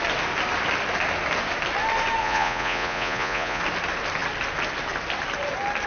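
Church congregation clapping and applauding, with a voice calling out over the clapping about one and a half seconds in and again near the end.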